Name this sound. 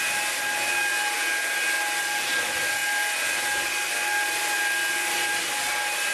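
vacuum cleaner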